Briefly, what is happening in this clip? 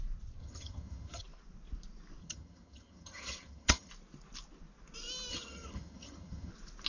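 People eating a home-cooked rice meal: chewing, with many short clicks and knocks of food and plates.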